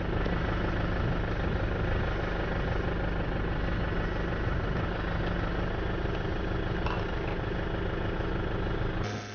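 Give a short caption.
Tractor engine idling steadily with an even hum.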